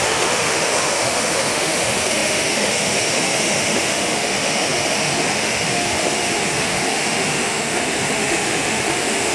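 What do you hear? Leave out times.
Steady rush of a mountain stream, water pouring over a concrete weir.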